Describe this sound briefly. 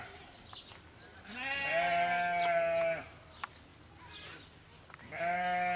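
A farm animal bleating.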